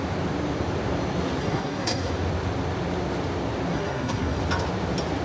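A few sharp metallic clinks from a wrench and steel pipe fittings being handled, the loudest about one and a half seconds in and a small cluster near the end, over a steady rush of background noise.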